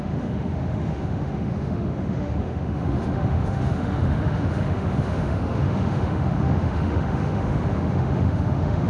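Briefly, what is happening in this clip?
Wind buffeting the microphone as a fluttering low rumble, over a faint steady hum of machinery.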